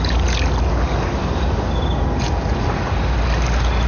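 Steady low hum under a faint even hiss, with a few faint soft ticks.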